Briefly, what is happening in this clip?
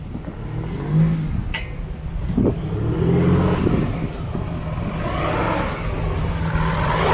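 Next Gen Ford Ranger's V6 turbo-diesel engine driving the ute out of a bog in soft sand on recovery boards, in four-low with the rear diff locked.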